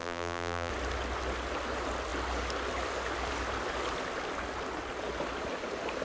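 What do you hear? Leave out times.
Steady rushing babble of a shallow, stony stream running over riffles.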